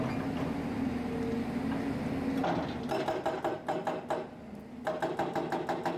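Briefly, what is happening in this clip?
JCB 2180HD hydraulic breaker on a JCB NXT 215LC excavator breaking rock.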